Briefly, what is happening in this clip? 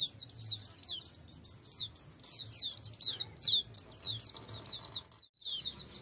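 A flock of caged white-eyes (pleci) singing together, a dense, unbroken chorus of many rapid, high chirping notes overlapping.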